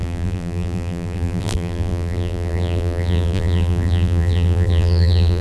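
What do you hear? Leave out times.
Young Canada geese peeping.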